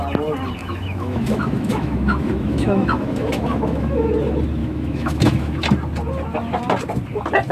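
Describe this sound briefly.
Chickens clucking.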